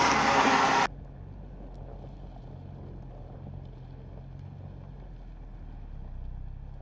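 Loud hiss of pressure-washer spray hitting a Ford Bronco's front bumper and grille, cutting off suddenly about half a second in. A faint, low, steady hum follows.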